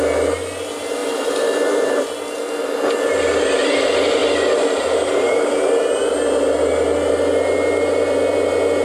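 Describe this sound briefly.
Electric hydraulic pump of a 1/14-scale Kabolite 970 RC hydraulic excavator whirring steadily as the boom, arm and bucket work, its tone shifting with the valve action.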